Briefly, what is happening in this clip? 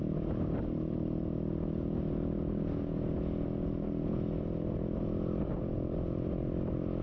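Motorcycle engine running at a steady cruising speed, a constant drone that barely changes in pitch, over wind and road noise.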